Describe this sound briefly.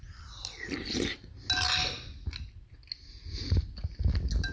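Eating sounds: a metal spoon clinking and scraping in a glazed ceramic bowl of soup, with chewing between.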